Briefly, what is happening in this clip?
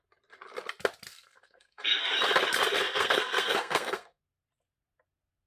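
Plastic Chuck the Dump Truck toy being pushed and handled on a foam play mat: a scatter of clicks and rattles with one sharp click.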